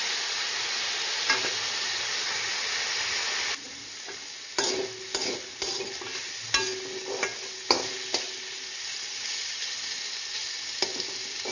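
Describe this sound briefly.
Sliced pointed gourd and potatoes sizzling in mustard oil in a metal karai while a spatula stirs them, clicking and scraping against the pan.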